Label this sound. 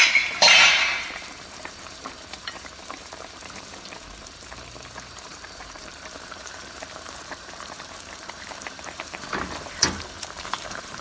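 cooking pan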